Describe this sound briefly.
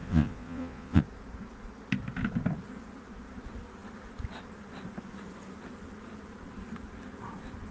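A swarm of honeybees buzzing steadily around an open hive.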